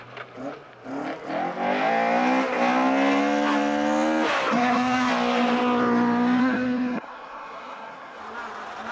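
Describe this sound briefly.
Rally cars at full throttle on a gravel forest stage, first a Mitsubishi Lancer Evolution IX. Each engine's pitch climbs and drops back at every upshift as the car accelerates through the gears.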